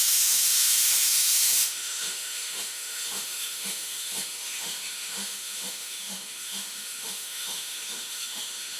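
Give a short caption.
A 1919 Hawthorn Leslie industrial steam locomotive pulling away.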